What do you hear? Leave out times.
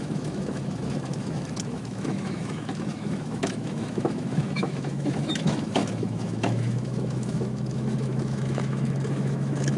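Car engine running while driving, a low hum whose pitch steps up and down several times, under a constant rush of strong wind carrying sand, with scattered sharp ticks.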